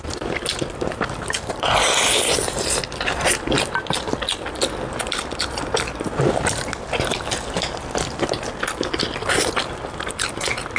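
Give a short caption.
Close-up eating sounds of pork on the bone: a steady run of wet biting and chewing clicks with small crunches.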